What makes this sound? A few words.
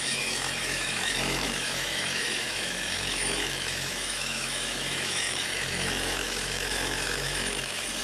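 car polisher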